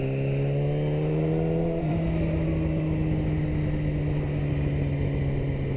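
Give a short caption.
Yamaha R6 sport bike's inline-four engine running in gear at town speed.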